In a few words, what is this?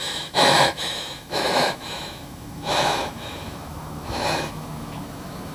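breathing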